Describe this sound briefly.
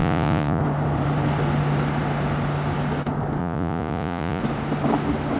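Indian Railways express train hauled by an electric locomotive running past and away: steady rumble of coaches' wheels on the rails with a steady low hum, slowly getting quieter as the train recedes.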